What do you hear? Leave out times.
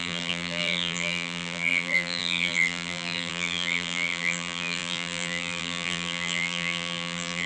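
Many small birds chirping and twittering at once, a dense, unbroken chorus of short high calls over a steady outdoor hiss.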